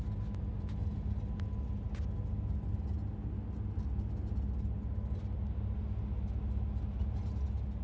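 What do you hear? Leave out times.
Steady low drone of a bus's engine and tyres at highway speed, heard inside the cabin, with a couple of brief clicks or rattles.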